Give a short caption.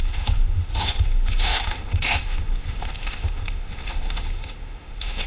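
A shiny foil trading-card pack being torn open and its wrapper crinkled, in a run of irregular crackly rustles.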